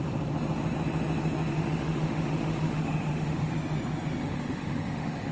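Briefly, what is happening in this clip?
Front-loading washing machine drum turning with a steady motor hum.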